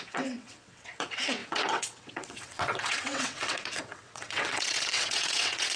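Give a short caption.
Paper and a plastic candy wrapper rustling and crinkling with small clicks as a worksheet is picked up and held out.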